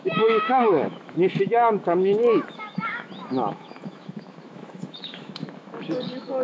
Hill park, Przemyśl, Poland - (110 BI) Eavsedropping Easter story
Binaural recording of two persons talking about Easter family encounters. The story doesn't contain any details about its actors, making it pretty absorbing, while being unharmful to its participants.
Recorded with Soundman OKM on Sony PCM D100